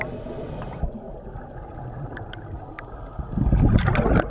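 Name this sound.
scuba bubbles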